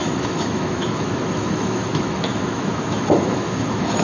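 A single short knock as automatic-transmission parts are handled on the workbench during disassembly, about three seconds in, over steady background room noise.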